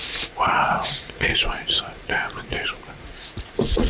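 A man whispering softly close to the microphone, with a few small sharp clicks between the phrases.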